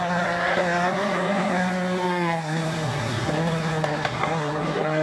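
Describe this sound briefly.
Lada 2107 rally car's four-cylinder engine at high revs, its pitch climbing and dropping through gear changes.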